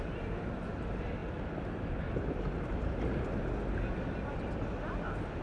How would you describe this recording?
Recorded with a pair of DPA 4060s and a Marantz PMD661